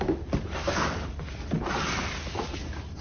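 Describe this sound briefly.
Cardboard packaging being handled: scraping and rustling of the box and its cardboard inserts, with a few knocks.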